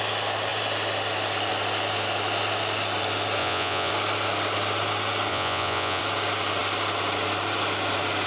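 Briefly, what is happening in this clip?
New Holland TM155 tractor's six-cylinder diesel engine running steadily under load while pulling a plough through the soil, growing steadily louder as the tractor draws closer.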